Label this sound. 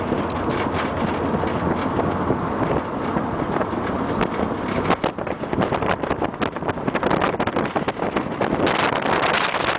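pickup truck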